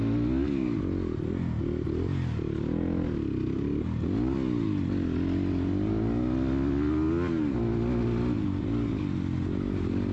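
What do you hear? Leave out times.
Dirt bike engine running under way, its pitch rising and falling again and again as the throttle is worked and gears are changed.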